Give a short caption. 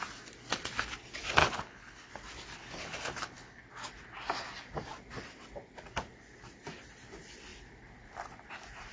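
Pages of a book being handled and turned by hand.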